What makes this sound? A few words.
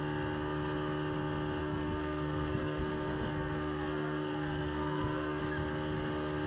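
motorboat engine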